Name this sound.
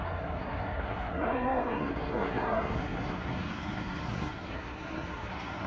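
freight train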